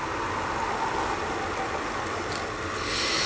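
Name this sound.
lighter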